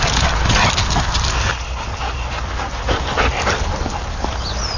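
Dog panting and snuffling close by, in quick irregular breaths.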